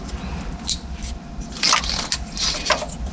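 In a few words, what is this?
ratchet wrench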